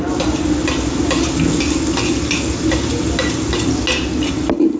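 Metal spoon clinking and scraping on a ceramic plate as minced garlic is pushed off it into a hot frying pan, with oil sizzling underneath. The sizzle and clinks cut off suddenly near the end.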